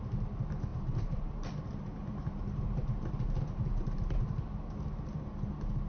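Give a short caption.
Typing on a computer keyboard: irregular runs of key clicks with short pauses, over a faint steady low hum.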